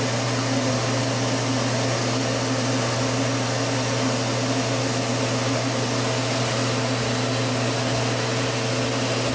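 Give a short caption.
Vacuum cleaner running steadily, a loud even whooshing over a constant low motor hum.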